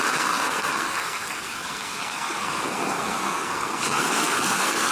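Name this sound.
ocean waves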